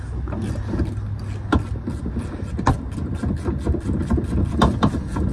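A few light clicks and knocks of hand tools on the door hinge bolts, spaced a second or two apart, over a steady low rumble.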